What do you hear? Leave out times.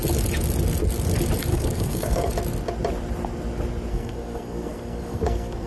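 Geared hand winder being cranked to wind a rubber-band model airplane motor: a steady whirring with scattered clicks.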